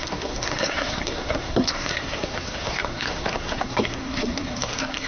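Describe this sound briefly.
Canoe paddling: a wooden paddle dipping and pulling through lake water, with small splashes, drips off the blade and occasional light knocks against the hull.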